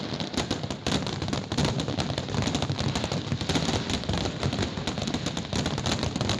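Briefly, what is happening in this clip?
Aerial fireworks going off in a dense, continuous barrage of crackling bangs.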